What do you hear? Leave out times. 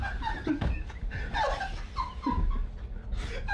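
People laughing in short, scattered bursts.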